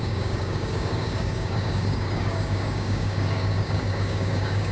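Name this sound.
boat engine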